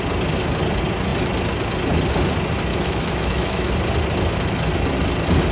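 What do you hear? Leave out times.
Kashima Rinkai Railway 6000-series diesel railcar running, heard from inside the passenger cabin: a steady engine and running noise with a low rumble.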